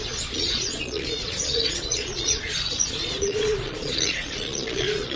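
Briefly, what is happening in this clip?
Ornamental pigeons cooing repeatedly.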